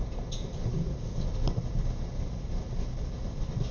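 Room noise in a conference hall: a low, uneven rumble of movement and shuffling, with two short sharp clicks, about half a second in and near the middle.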